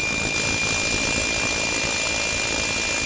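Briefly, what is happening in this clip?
Jet JMD-18 mill-drill running two stacked high-speed-steel slitting saws through a 4140 steel bar, cutting a slot pass by pass.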